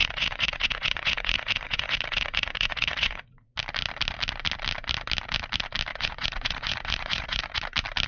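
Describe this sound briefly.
Fast typing on a Gamakay TK75 Pro mechanical keyboard with KTT Hyacinth linear switches and PBT Cherry-profile keycaps.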